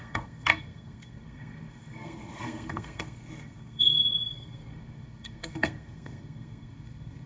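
Plastic toy figures being handled and set down on a wooden tabletop: scattered light clicks and knocks, with a short high-pitched squeak about three and a half seconds in, over a steady low hum.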